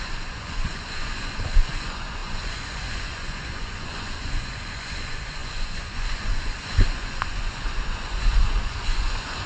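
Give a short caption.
Whitewater rushing and splashing over a riverboard-mounted action camera as the board surfs a river wave, with low thumps of water slapping the board.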